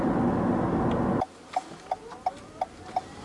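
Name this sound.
turn signal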